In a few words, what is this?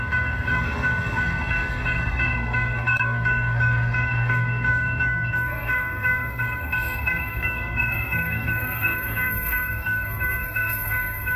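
crossing bell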